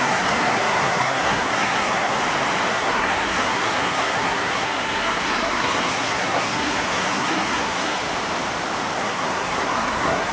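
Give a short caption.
Ocean surf washing onto a sandy beach.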